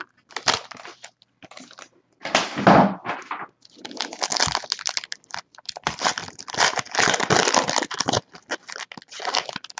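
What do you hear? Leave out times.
Trading-card pack wrappers for Panini NBA Hoops being torn open and crinkled, with the cards handled between tears. The sound comes in irregular crackly bursts with short pauses.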